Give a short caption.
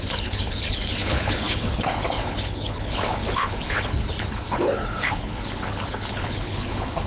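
Chickens clucking now and then, in short scattered calls.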